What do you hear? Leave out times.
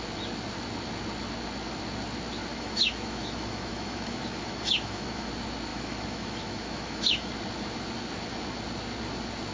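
Short, high bird chirps from small birds feeding at scattered seed.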